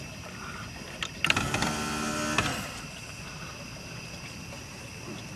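A boat's electric trolling motor, holding position on GPS anchor, runs briefly: a steady pitched hum of about a second starting about one and a half seconds in, just after a couple of clicks. Steady high insect chirring carries on underneath.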